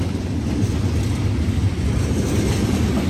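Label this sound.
freight train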